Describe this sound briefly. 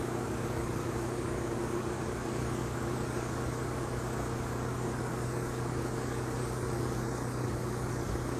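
Wood-Mizer LT28 portable band sawmill running steadily as the sawhead makes a cutting pass along a log: a steady engine hum with an even hiss of the band blade over it.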